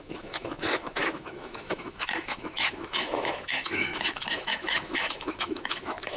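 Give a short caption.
Close-up eating sounds.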